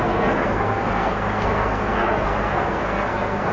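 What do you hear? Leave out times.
Steady city background noise: a continuous rumble and hiss of distant traffic, with a few faint ticks.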